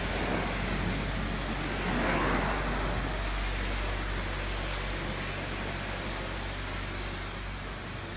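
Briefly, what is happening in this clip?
Pressure washer jet spraying water onto a car's wheel and bodywork: a steady hiss that swells and eases as the jet moves, over a low steady hum.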